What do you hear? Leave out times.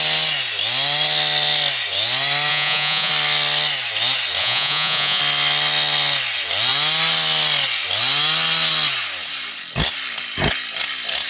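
Husqvarna two-stroke chainsaw cutting deep into a large log.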